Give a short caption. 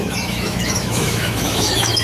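Many caged songbirds chirping and whistling together.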